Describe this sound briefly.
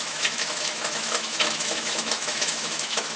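Steady rain pattering on a window pane, a dense run of tiny drop ticks with a few louder drops here and there.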